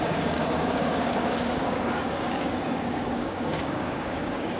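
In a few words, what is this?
crowd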